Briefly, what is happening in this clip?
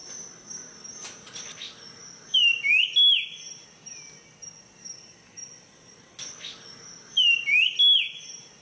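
A small songbird.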